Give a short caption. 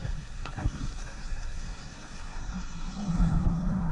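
Underwater sound picked up by a camera in the sea.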